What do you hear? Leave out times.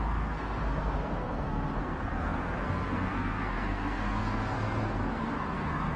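Steady street traffic, with cars passing and a low engine rumble and tyre noise.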